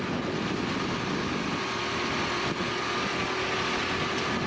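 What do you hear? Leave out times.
Racing kart's engine running hard, heard from on board the kart, mixed with wind and tyre noise. The engine note shifts as the kart lifts and accelerates through corners.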